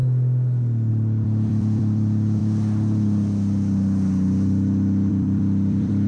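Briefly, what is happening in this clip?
Jet ski engine running steadily at speed with a constant drone.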